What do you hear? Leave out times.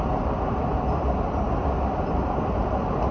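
MBTA Red Line subway train heard from onboard while running at speed: a steady rumble of wheels on rail.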